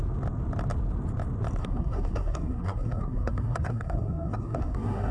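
Road noise inside a moving car, picked up by a dashcam: a loud, steady low rumble of tyres and engine with frequent sharp clicks and rattles.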